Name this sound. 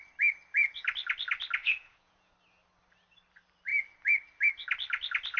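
bird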